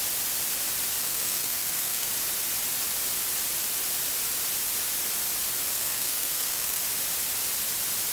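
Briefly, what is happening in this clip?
Rocket engine hot fire: a steady, even hiss of the exhaust with no change in level.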